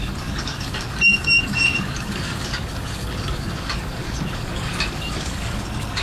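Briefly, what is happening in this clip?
Manure spreader running: a steady low rumble with its mechanism clicking and rattling irregularly.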